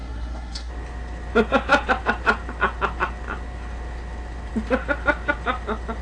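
A woman laughing loudly in two bouts of quick, repeated ha-ha pulses, the first about one and a half seconds in and the second near the end, each lasting about a second and a half.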